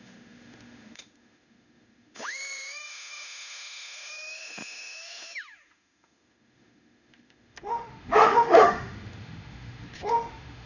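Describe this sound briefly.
High-speed rotary tool with a cut-off wheel grinding through the old worm gear on a BMW transfer case actuator motor's shaft. It makes a high whine that spins up and runs in several stretches, with short pauses between.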